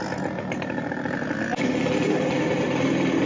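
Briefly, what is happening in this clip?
Yamaha RX two-stroke single-cylinder motorcycle engine running under way, heard from the rider's seat.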